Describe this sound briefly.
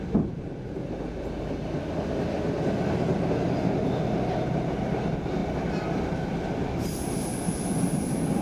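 Stockholm Metro C6 subway train heard from inside the car, running through the tunnel and picking up speed.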